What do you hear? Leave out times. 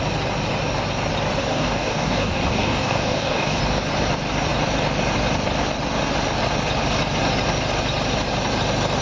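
Scania R470 truck's straight-six diesel engine idling steadily.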